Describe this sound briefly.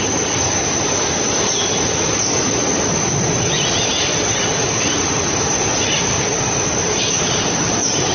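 A steady, high insect trill runs throughout.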